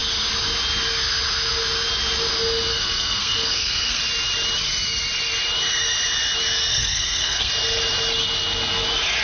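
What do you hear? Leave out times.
Cordless drill with a step bit running steadily as it cuts through a chrome truck bumper: a constant motor hum under a high metallic whine that wavers as the bit bites.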